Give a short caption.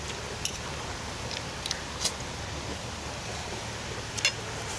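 Forks and spoons clicking against ceramic plates while people eat, a few sharp clinks scattered over a steady background hiss.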